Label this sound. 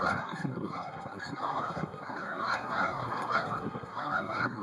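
goose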